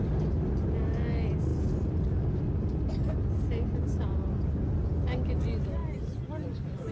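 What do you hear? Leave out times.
Jet airliner landing, heard from a cabin seat by the wing: a loud, steady rumble of engines and runway noise.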